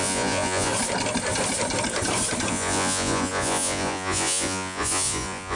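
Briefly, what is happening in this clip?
Steam hissing steadily through an opened steam valve and line.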